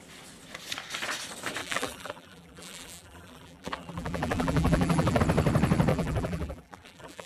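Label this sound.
helicopter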